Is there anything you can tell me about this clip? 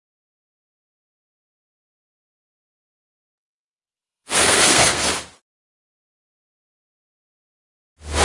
walking slipper fabric rhythm
hiking with slippery fabric coat
clothing, fabric, polyester, rhythmic, slippery